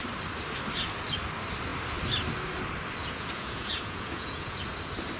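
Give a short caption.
Small birds chirping in short, scattered calls over a steady low rumble.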